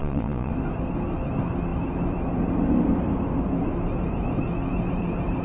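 Southern Class 455 electric multiple unit running slowly past along the platform: wheels rumbling on the rails under a steady low hum.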